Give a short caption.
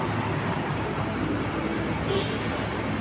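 Road traffic.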